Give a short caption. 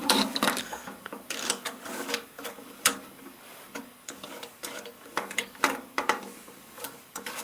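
Brass stove fittings and a painted metal pot-support frame being handled and fitted together by hand: irregular small clicks, taps and clinks of metal on metal.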